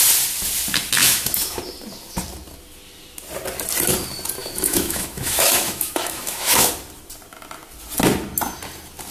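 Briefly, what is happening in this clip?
Hands unwrapping a parcel: black plastic wrapping crinkling and packing tape tearing.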